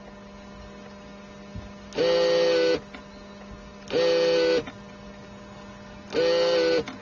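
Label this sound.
desoldering pump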